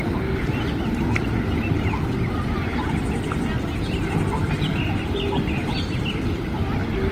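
Mallard ducklings peeping, many short high calls scattered throughout, over a steady low rumble of background noise.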